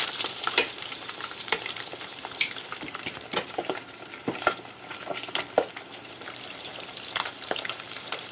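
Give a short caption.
Whole fish frying in hot oil in a pot: a steady sizzle with frequent sharp crackles and pops.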